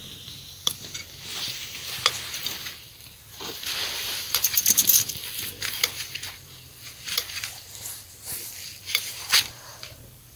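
Hoof nippers cutting a horse's hoof wall: sharp snaps spaced a second or two apart, with a quick cluster of snips about four and a half seconds in, and light scraping between cuts.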